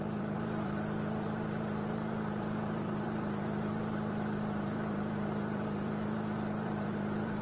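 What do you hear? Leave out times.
Toro lawnmower's 159cc Loncin TXP engine (a Honda GCV clone), with its airbox off, starts at once and runs at a steady speed with no surging, its clogged plastic carburetor jet just cleaned out.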